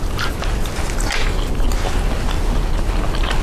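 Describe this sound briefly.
A person chewing edamame close to the microphone: irregular soft crunches and wet mouth clicks.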